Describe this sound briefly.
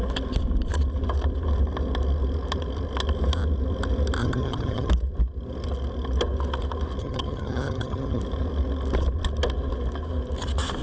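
A bicycle rolling along paved paths, heard through a camera riding on it: a steady low rumble with tyre noise and frequent small rattling clicks.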